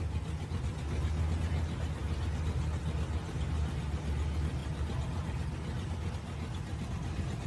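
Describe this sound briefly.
First-generation Chevrolet Camaro's V8 engine running at a loud, steady, choppy idle.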